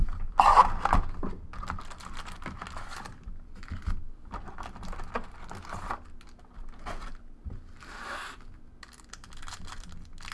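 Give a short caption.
Foil wrappers of Panini Prizm trading-card packs being torn open and crinkled.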